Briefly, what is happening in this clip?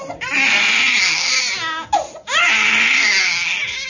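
A baby girl crying hard in long, loud wails, about three of them with gasps for breath between, the distress of having just had her ears pierced.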